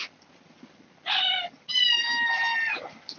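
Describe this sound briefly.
Kittens meowing.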